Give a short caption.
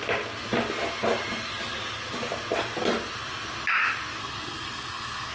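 Cooking oil heating in a metal kadai on a lit stove.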